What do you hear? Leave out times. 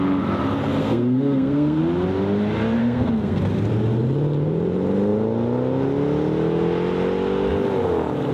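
BMW M4 CSL's twin-turbo straight-six with a loud custom exhaust, accelerating hard. The engine note climbs and drops again and again as it revs through the gears.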